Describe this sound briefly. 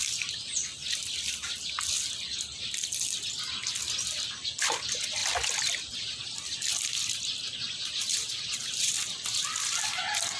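Water poured from a small pot onto garden soil in repeated splashes and trickles, watering the planting bed.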